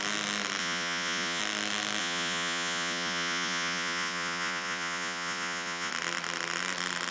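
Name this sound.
model engine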